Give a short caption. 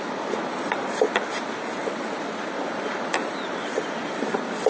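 Small wavelets lapping against an inflatable paddleboard.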